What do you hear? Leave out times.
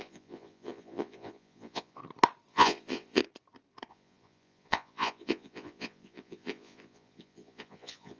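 A person chewing a hard, dry piece of edible clay with the mouth closed, crisp crunches and clicks in quick runs with short pauses between.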